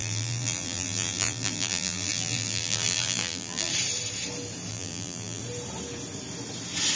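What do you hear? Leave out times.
Gas hissing out of a puncture in an aluminium box-type refrigerator evaporator under a pressure test, sizzling and crackling through soap foam spread over the hole: the sign of a leak from a pierced evaporator. The hiss is faint and steady, with irregular crackles as the bubbles form and burst.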